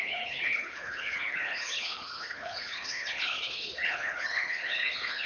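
Caged white-rumped shamas (murai batu) singing in competition: several songs of rapid whistles and chirps overlap in a continuous tangle.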